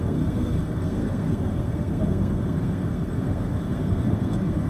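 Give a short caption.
Steady road noise of a car at highway speed, heard from inside its cabin.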